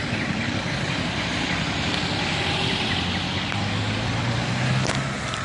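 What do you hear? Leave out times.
City park ambience: a steady low rumble under a faint hiss, with three short sharp clicks.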